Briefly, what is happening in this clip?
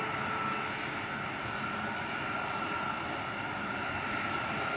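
Jet engines of KC-135 and KC-46 tanker aircraft running on the runway: a steady engine rush with a high whine that drifts slightly lower.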